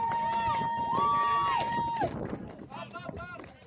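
Spectators yelling and cheering a base hit. One long, high, held yell carries through the first two seconds, a second voice joins it briefly, and shorter excited shouts follow.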